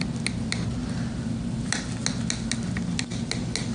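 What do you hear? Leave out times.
Kitchen knife cutting a soft baked bar on a plate: a string of short, sharp, irregular clicks and scrapes as the blade meets the plate, over a low steady hum.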